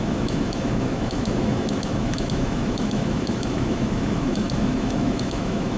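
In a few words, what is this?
computer mouse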